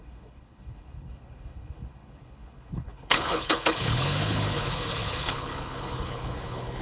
Sound effects > Vehicles
Engine Ignition Outside
Car ignition during a windy day; Knocking and whines from the starter motor can be heard, along with initial engine revving. Recorded on the Samsung Galaxy Z Flip 3. Minor noise reduction has been applied in Audacity. The car used is a 2006 Mazda 6A.
automobile, car, car-exterior, engine, ignition, start